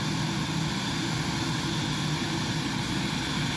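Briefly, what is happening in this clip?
Boeing 787-10's GEnx turbofans running at idle on stand: a steady jet engine noise with a high whine and a low hum.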